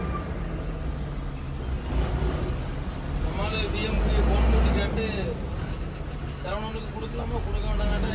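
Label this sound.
bus engine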